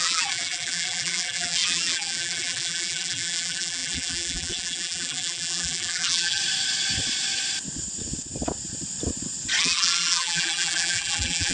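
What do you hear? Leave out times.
Shrill squealing whine of a tool working a screw air-compressor rotor as it spins in a lathe.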